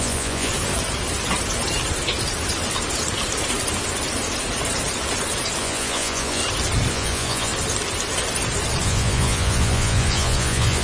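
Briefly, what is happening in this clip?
Steady heavy rain with distant thunder.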